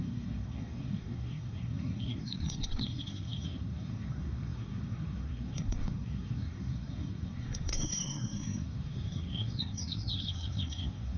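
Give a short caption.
Outdoor ambience by a pond: small birds chirping again and again over a steady low rumble.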